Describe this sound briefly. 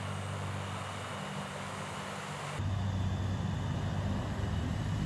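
Tu-95MS bomber's four Kuznetsov NK-12 turboprops with contra-rotating propellers running as it taxis: a steady, loud, low droning hum.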